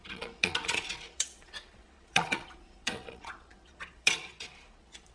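Metal canning tools and a jar lid being handled by the stove, clinking and clattering against metal: about half a dozen sharp clinks over a few seconds.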